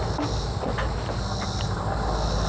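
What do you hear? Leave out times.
Steady chorus of insects in the background, with a few short knocks and clunks from the wooden framing boards being lifted and set against the posts.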